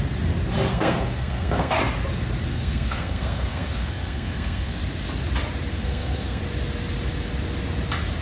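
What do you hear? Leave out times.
Steady hiss and low rumble of gas-fired kiln burners, with scattered metal clanks and knocks.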